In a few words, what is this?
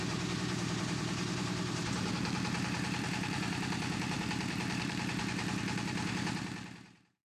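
engine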